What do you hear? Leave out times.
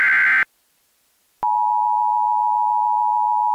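Emergency Alert System tones for a Severe Thunderstorm Warning, as aired on radio.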